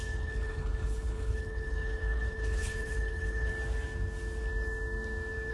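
Steady pure tones, a lower one and two fainter higher ones, held without change or fading, over a low rumble.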